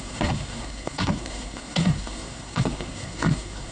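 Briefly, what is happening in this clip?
Slow footsteps of heavy boots walking on stony dirt ground.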